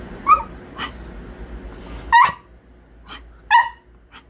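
Yorkshire terrier giving short, high-pitched yips: two softer ones in the first second, then two loud, sharp ones about halfway through and about a second and a half later.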